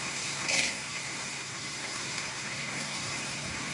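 Onions, tomato, green chillies and ginger-garlic paste frying in hot oil with a little water in a karahi, a steady sizzle, with one brief scrape of the metal spatula about a second in.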